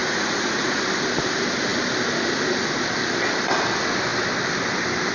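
Steady hissing background noise, with a couple of faint clicks about three and a half seconds in.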